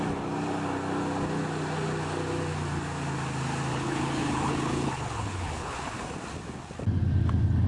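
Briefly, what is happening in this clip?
Pickup truck engines running and revving under load through mud and water, in several cut-together clips, the pitch climbing and falling with the throttle.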